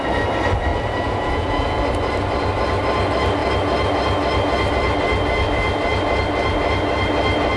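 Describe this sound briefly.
Diesel freight locomotives running close by in a slow-moving train, with a steady low rumble.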